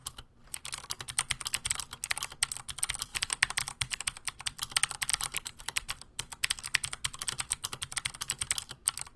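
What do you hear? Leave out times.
Continuous fast typing on a Razer BlackWidow Ultimate 2013 mechanical keyboard with Cherry MX Blue switches: a dense stream of clicky keystrokes, broken by a few short pauses.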